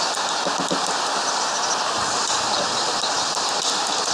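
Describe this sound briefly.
A tit hammering at a branch with its beak.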